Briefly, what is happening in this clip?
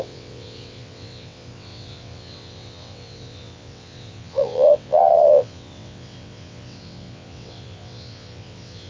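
Spotted dove cooing.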